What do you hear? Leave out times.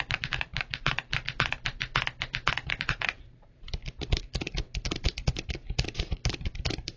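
Rapid typing on a mechanical keyboard fitted with Outemu Tom Silent Tactile switches on the D, F and G keys and standard Akko switches elsewhere, in several fast bursts with short pauses between them.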